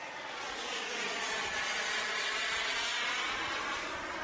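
Turbine engine of a Skymaster Viper radio-controlled model jet, an Evojet 90, running as the jet flies past overhead. The sound grows louder to a peak about three seconds in, then begins to fade.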